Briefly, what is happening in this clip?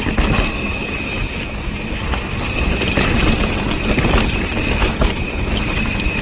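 Mountain bike descending a dirt trail at speed: tyres rolling over dirt and rock, with frequent knocks and rattles from the bike over bumps and wind on the microphone. A steady high-pitched whine runs under it throughout.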